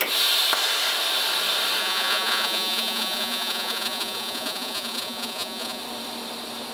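TIG welder arc hissing steadily while tack-welding a stainless steel pot sling. It starts abruptly just after the start, a steady hum joins it about one and a half seconds in, and it stops with a click near the end.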